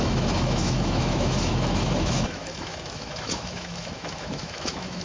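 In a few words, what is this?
stationary engine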